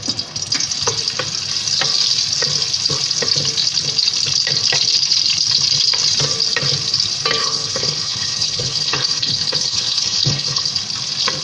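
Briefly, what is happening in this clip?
Sliced onions sizzling in hot oil in a metal pot, stirred with a wooden spatula that knocks and scrapes against the pot again and again.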